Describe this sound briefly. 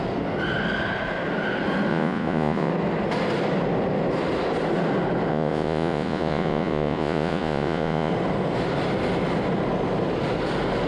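R188 New York City Subway train running through an underground station, a loud steady noise of wheels on rail and traction motors with some clatter.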